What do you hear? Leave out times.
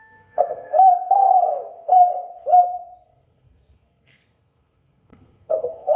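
Spotted dove (tekukur) calling in repeated phrases of five or six coos each.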